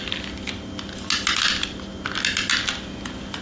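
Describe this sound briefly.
Double-sided tape runner laying tape on cardstock.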